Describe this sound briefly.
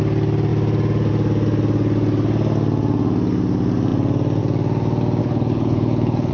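Wheel Horse garden tractor's engine running steadily, its pitch wavering slightly up and down.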